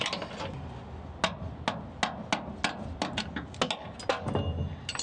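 Sharp, irregular metal-on-metal knocks, about a dozen, as a flat-blade screwdriver is driven against the small metal clip holding a rear brake hose to its frame bracket, working the clip off.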